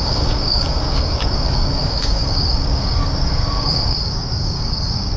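Night crickets trilling steadily in one continuous high tone, with a couple of brief higher chirps and a low outdoor rumble beneath.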